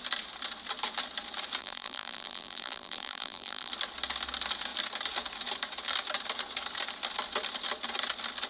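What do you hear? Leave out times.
Steady rain falling on a window: an even hiss made of countless small, rapid drop taps that holds constant throughout.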